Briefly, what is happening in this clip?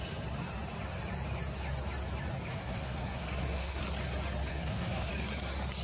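Steady high-pitched insect chorus buzzing in tropical forest.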